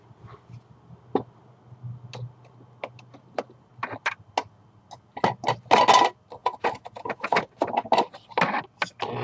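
Handling noise: scattered clicks, taps and rustles, with a burst of louder knocks about six seconds in.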